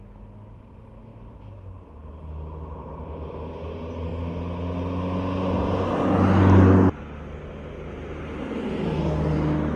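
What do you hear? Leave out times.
Audi S1 Sportback's turbocharged 2.0-litre four-cylinder engine accelerating through the gears, its note climbing in pitch again and again.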